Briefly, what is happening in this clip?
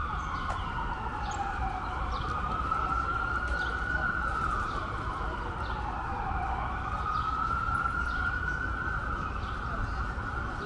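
An emergency vehicle's siren wailing.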